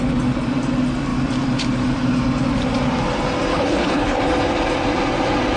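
Pit Boss Classic pellet smoker running, its combustion fan giving a steady hum over a low rumble.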